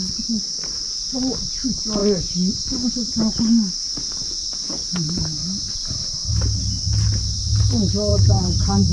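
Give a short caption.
Insects shrilling in a steady high drone.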